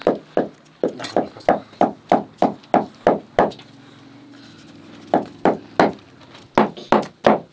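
A knife chopping meat into mince on a wooden cutting board: sharp, regular knocks about three a second, which stop for a second or two midway and then start again.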